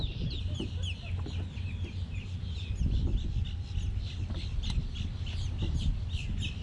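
Birds chattering: a rapid, continuous run of short, falling chirps, several a second, over a steady low rumble.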